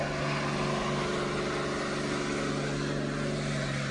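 Pickup truck engine held at steady high revs while the truck spins its rear tyres in donuts, with loud tyre and engine noise throughout.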